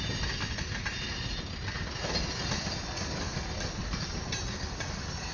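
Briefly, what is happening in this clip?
Freight train of covered hopper cars rolling past: a steady low rumble of steel wheels on rail with faint clicks over the rail joints.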